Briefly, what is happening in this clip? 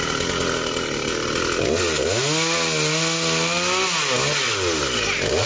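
Gasoline chainsaw cutting through a felled palm trunk.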